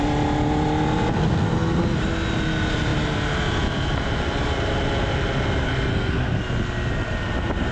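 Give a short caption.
Kawasaki ZX-10R inline-four with an Austin Racing aftermarket exhaust, riding in traffic.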